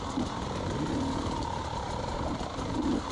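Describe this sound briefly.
Two-stroke KTM enduro dirt bike engine running under the rider, its pitch rising and falling with the throttle as it picks along a rough trail.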